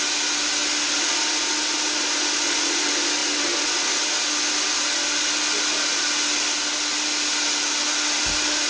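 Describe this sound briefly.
A 1200-watt Montel Williams HealthMaster Elite blender runs loud and steady, blending almonds, ice and water into almond milk.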